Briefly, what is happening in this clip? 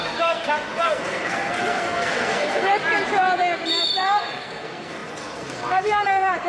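Several voices shouting and calling out in a gym, overlapping.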